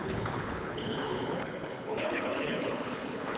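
Table tennis rally: the ball clicking sharply off rubber paddles and bouncing on the table, a hit every half second to second or so.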